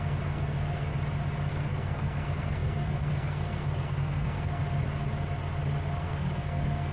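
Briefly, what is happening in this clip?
An abra water taxi's inboard diesel engine running at a steady pitch, with the hiss of water along the hull.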